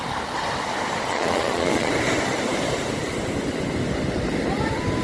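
Sea surf: small waves breaking and washing up the sandy shore in a steady rushing noise that swells about a second in. Wind gusts rumble on the microphone.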